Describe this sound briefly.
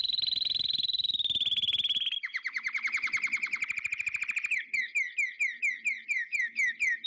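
Red-factor canary singing loudly: long held whistles alternating with rapid rolling trills of evenly spaced notes.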